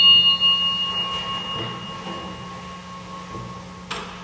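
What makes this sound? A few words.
bell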